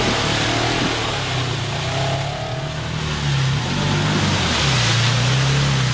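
Side-by-side UTV engines revving, their pitch rising and falling, as the machines churn through mud.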